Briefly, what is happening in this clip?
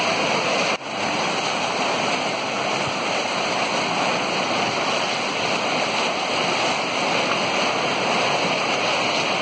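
A river in flood after heavy rain, its swollen muddy water rushing past in a steady, continuous noise.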